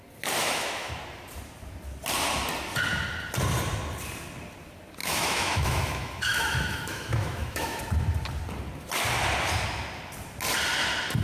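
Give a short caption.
A badminton rally.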